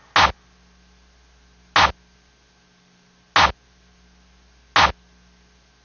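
Clap drum sample triggered in playback from a snare track: four short, dry hits about a second and a half apart.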